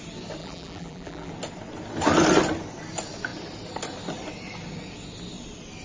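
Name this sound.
sewing machine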